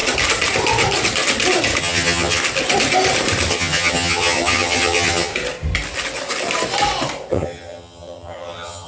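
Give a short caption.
Wire whisk beating eggs and sugar by hand in a bowl.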